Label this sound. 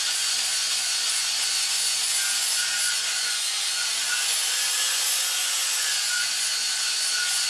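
angle grinder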